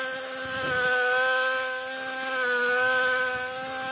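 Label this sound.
brushcutter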